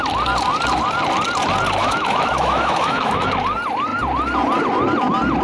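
Fast yelping siren, a rising-and-falling wail repeating about three times a second, over a low pulsing rumble.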